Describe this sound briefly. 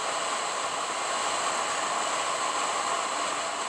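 Steady road noise of a car driving: a constant rushing hum of tyres and engine.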